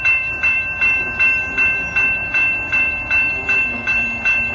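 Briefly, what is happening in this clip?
Passenger train rolling past a grade crossing.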